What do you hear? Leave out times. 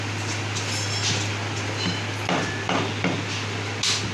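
Meat cleaver chopping mutton on a wooden chopping block.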